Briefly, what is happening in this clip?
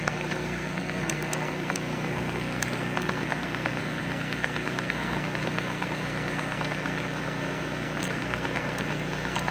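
Lift engine running steadily while the aerial work platform basket moves.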